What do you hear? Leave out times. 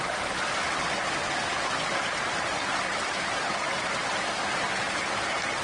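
Steady rainfall, an even hiss of many drops.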